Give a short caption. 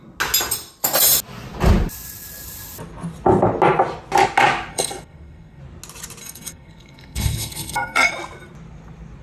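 Kitchen clatter from making matcha: cups, a tin and utensils clinking and knocking in short separate clusters, with quiet gaps between.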